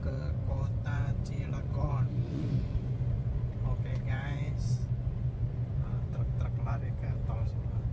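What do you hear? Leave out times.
Car engine and road noise heard from inside the cabin while driving: a steady low drone.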